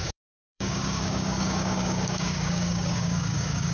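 A steady low mechanical hum over a background of even noise. The sound cuts out completely for about half a second near the start.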